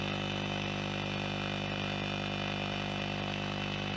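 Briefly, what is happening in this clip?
Philips BF401A valve radio's loudspeaker giving a steady low mains hum under shortwave static and hiss while being tuned, with no station received.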